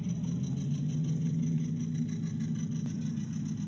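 Steady low engine-like running sound from scale RC off-road crawler trucks, getting slightly louder over the first two seconds.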